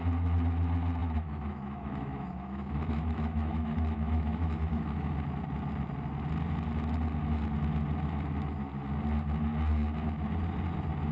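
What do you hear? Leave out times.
F450 quadcopter's brushless motors and propellers buzzing steadily.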